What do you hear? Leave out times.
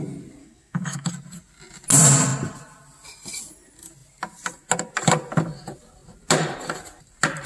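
Handling noise from a car's plastic tail light assembly as it is pulled free and its wiring connector unplugged: irregular clicks, knocks and rubbing of hard plastic.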